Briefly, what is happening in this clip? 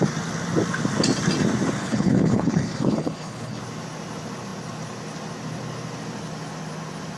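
Highway traffic passing close by.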